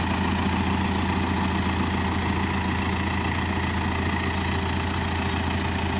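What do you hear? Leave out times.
John Deere 6115M tractor's diesel engine running steadily at low revs while the tractor drives slowly over a forest track.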